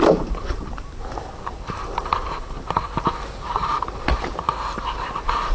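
Footsteps crunching through dry leaf litter and twigs, a string of crisp irregular crackles, with one louder crunch about half a second in.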